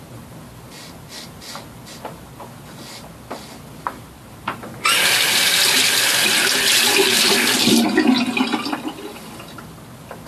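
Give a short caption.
Straight razor scraping through lathered beard stubble in a series of short strokes.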